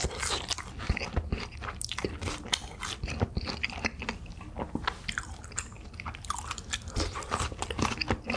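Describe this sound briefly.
Close-up crunching and chewing of crispy BHC Bburinkle fried chicken, bite after bite, a dense run of crisp crackles from the seasoned coating breaking in the mouth.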